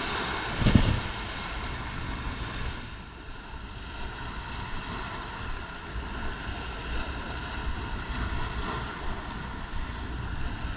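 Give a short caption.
Surf washing against the jetty's rock boulders, with wind buffeting the microphone in a low, gusting rumble.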